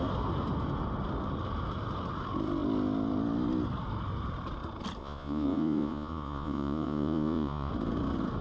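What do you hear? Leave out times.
KTM EXC 300 enduro bike's single-cylinder two-stroke engine running under hard riding, its pitch repeatedly climbing as the throttle opens and dropping back on gear changes and off-throttle moments.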